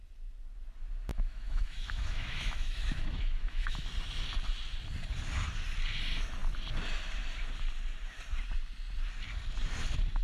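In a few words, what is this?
wind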